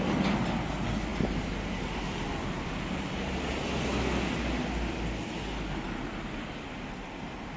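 Road traffic passing close: lorries and a box truck going by with low engine rumble and tyre noise, loudest near the start and easing off toward the end.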